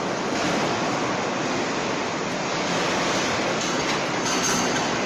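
Loud, steady machine din from hydraulic die forging hammers and presses working in a forge shop, with no single hammer blow standing out.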